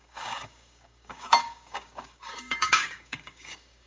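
A rag rubbing and wiping over a freshly pressed thin 2024-T3 aluminium nose rib on a wooden bench, in several strokes, the light sheet giving short metallic clinks and rattles. The sharpest strokes come about one and a half seconds in and near three seconds.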